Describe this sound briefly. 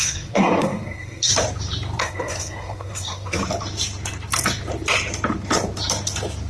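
Handling noise from work on an air conditioner indoor unit's wiring: irregular clicks, scrapes and rustles of plastic parts and cables being handled.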